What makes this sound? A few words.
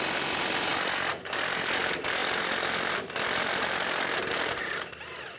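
power wrench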